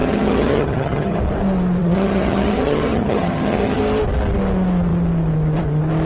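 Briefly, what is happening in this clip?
Open-wheel single-seater race car's engine heard close up from the cockpit, revving up hard and dropping back again and again as it accelerates and slows through a cone slalom.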